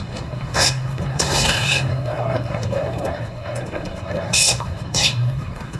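A metal spoon clinking and scraping against a steel dog bowl as food is served, while a dog eats from it. Several short sharp clinks, and one longer scrape about one and a half seconds in.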